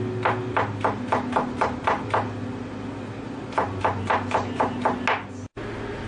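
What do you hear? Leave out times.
Cleaver mincing garlic on a cutting board.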